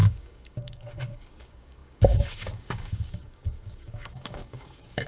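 Sheets of paper being handled and shuffled on a desk, with two soft knocks about half a second and two seconds in, and light rustles and clicks between them.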